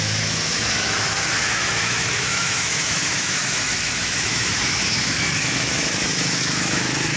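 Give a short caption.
Road traffic passing on wet asphalt: cars and motorcycles driving by with engines running and tyres swishing through the water on the road.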